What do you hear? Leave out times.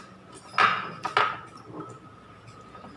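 Chopsticks clinking against porcelain rice bowls while eating: about four sharp, separate clinks, each with a brief ring.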